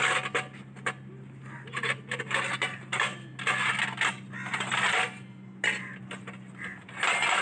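Steel kitchen utensils clinking and clattering as ladles and spoons are taken out of a wire dish basket and knock against a stainless-steel bowl and the wire, in several short bursts.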